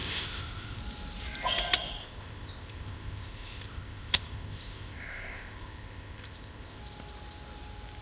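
Outdoor garden ambience: a steady low rumble with a few faint bird chirps and three sharp clicks spread through it.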